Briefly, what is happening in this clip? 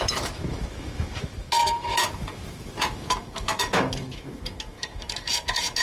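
Light metallic clicks and clinks of half-inch EMT conduit and its connector being fitted into a metal electrical box, scattered and irregular, a few with a short ring.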